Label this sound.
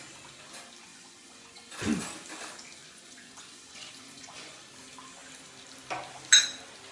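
espresso machine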